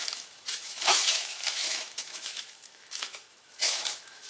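Crinkling and rustling of crinkled silver wrapping as a wrapped package is handled and lifted out of a cardboard box, in a run of irregular bursts.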